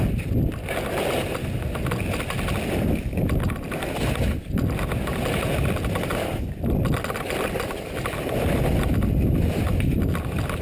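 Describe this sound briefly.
Skis sliding and scraping over snow through a run of turns, with wind buffeting the camera microphone. The low rumble swells loudly several times.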